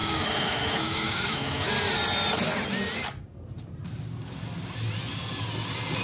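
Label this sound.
cordless drill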